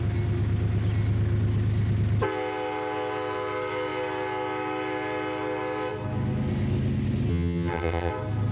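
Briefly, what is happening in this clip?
Metro-North P32AC-DM diesel locomotive sounding its horn in three long blasts.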